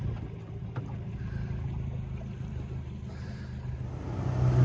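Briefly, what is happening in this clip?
Jet-drive outboard boat motor running steadily as the boat runs upriver.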